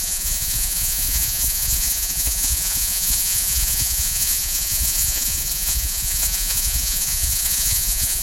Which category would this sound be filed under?
Sound effects > Objects / House appliances